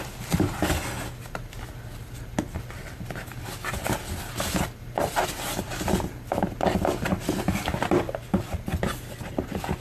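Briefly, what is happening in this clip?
Hands untying a ribbon from a small cardboard gift box and handling the box.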